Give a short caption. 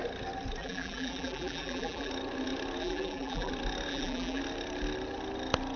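Small electric motor of a homemade mousetrap-style toy car running, its whine wavering up and down in pitch as it drives over a rough surface.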